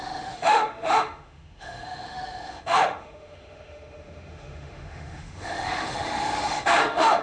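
Small white dog on a chain barking at newcomers, as it does at anyone who comes by: five barks, a pair about half a second in, one a couple of seconds later and another pair near the end.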